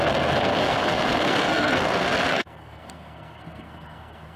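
Loud, steady roar of a Cargolux Boeing 747 freighter's jet engines on the runway, cut off abruptly about two and a half seconds in. After the cut comes a much quieter, steady jet engine noise from a twin-engine regional jet lifting off.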